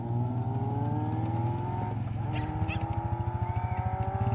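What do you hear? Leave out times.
Suzuki sport motorcycle accelerating away through the gears.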